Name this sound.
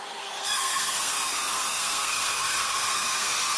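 circular saw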